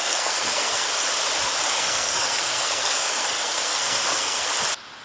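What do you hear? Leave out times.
Shallow stream running over stones.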